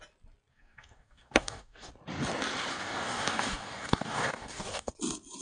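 Handling noise on the recording device's microphone: a couple of sharp knocks, then a few seconds of loud rustling and scraping as clothing and a body brush against it, with scattered bumps near the end.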